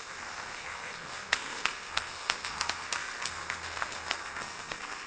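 Congregation applauding: a steady wash of clapping with a few sharper individual claps standing out.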